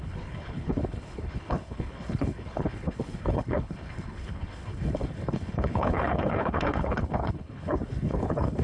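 Wind buffeting the microphone over the low, steady rumble of a boat's engine, with sharp crackles that grow denser and louder from about five and a half seconds in.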